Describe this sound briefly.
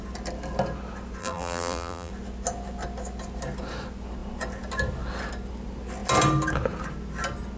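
Steel bandsaw blade being worked by hand onto the rubber-tired wheels of a 9-inch Delta bandsaw: light metallic ticks and rattles.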